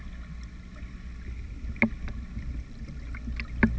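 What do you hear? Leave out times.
Muffled underwater sound picked up through a GoPro's waterproof housing: a steady low rumble with scattered sharp clicks and knocks.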